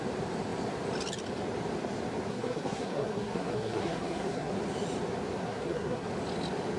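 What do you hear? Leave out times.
Steady rush of flowing river water.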